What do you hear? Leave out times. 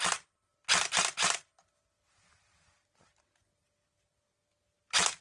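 G&P M16A1 airsoft electric gun with a Mugen 2 recoil unit firing full-auto. It fires short bursts of a few rapid shots.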